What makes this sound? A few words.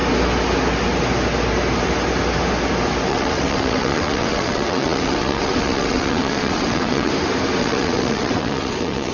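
car wash dryer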